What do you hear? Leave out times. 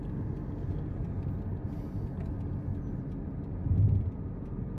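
Moving car heard from inside the cabin: a steady low rumble of road and engine noise.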